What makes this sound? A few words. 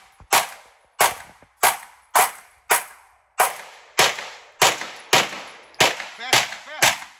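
pistol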